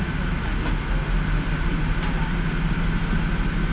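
Steady low rumble of a moving passenger vehicle, heard from inside its cabin, with a faint steady tone above it.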